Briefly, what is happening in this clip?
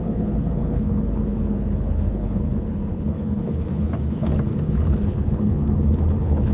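Peugeot 3008 driving slowly, heard from inside the cabin: a steady low rumble of engine and tyre noise, with the engine note rising and falling gently.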